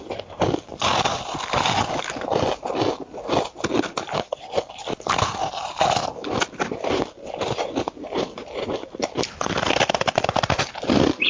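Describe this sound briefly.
A person biting and chewing crunchy, frosty ice: a dense, irregular run of crisp crunches and crackles as the chunks break between the teeth.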